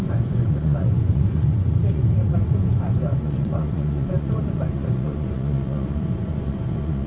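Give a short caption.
Steady in-flight cabin noise of a Boeing 787-8 heard from a window seat over the wing: a deep, even roar of the jet engines and airflow, with a few faint steady tones over it.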